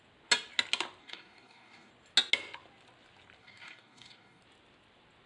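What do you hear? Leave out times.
Metal ladle clinking against the side of a stainless steel pot while stirring a shrimp soup. The clinks ring briefly and come in groups.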